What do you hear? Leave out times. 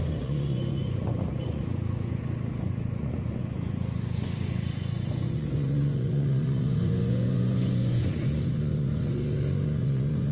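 Benelli 300 motorcycle's parallel-twin engine under way in traffic, rising in pitch as it accelerates and dropping sharply at each upshift, several times over.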